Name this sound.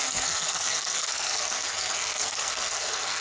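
frying pan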